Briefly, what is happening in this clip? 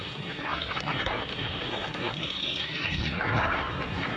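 Small motorcycle engines running at road speed along with steady road and wind rush from the moving bikes.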